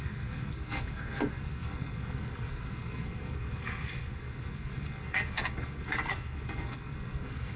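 A few light metal clinks as a heavy replacement brake caliper is worked onto its rotor and mounting bracket by hand. Under them runs a steady low rumble and a steady high-pitched insect drone.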